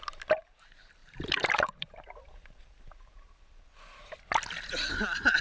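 Water sounds from a swimmer's camera: muffled underwater bubbling bursts, then the camera breaks the surface about four seconds in, bringing splashing and gurgling water with a steady high tone running under it.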